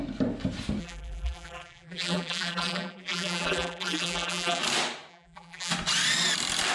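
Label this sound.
cordless drill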